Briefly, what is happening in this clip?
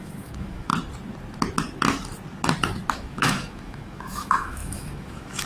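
Small clear plastic case handled and opened: a run of sharp clicks and taps from the lid and case.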